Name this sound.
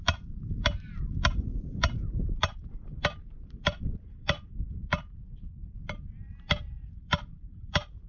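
hammer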